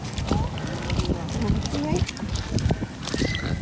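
Footsteps on wet tidal mud, an irregular series of soft knocks, with faint voices in the background.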